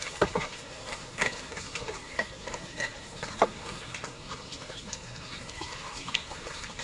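Dogs eating from bowls: irregular small clicks and taps of chewing and bowls being nudged, a few sharper ones in the first half.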